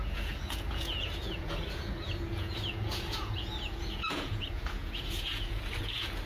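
Chickens peeping with many short, high, falling chirps. A few sharp snaps of water morning glory stems being broken by hand, the loudest about four seconds in.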